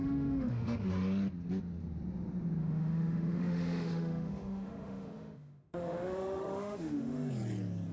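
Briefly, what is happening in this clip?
Racing saloon car engines on a dirt track, repeatedly revving up and easing off.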